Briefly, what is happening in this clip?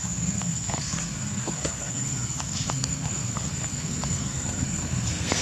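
Outdoor ambience.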